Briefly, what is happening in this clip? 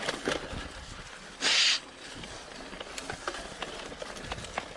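Mountain bike rolling along a dirt forest trail.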